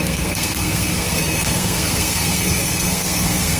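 Cumin seeds sizzling faintly in hot oil in a kadhai, a steady low hiss with a couple of faint pops in the first second.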